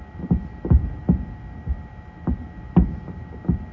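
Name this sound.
fireworks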